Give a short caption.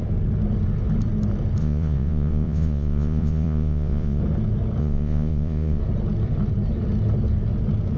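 Wind buffeting the microphone of a camera on a moving road bike, a loud steady low rumble, with scattered small clicks and knocks from the bike on the road.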